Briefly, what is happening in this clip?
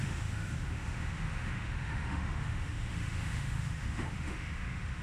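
A steady low engine rumble, with a few light metallic clicks and scrapes as a screwdriver and the alternator's rectifier plate are handled.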